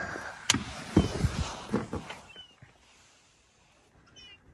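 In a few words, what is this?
water splashing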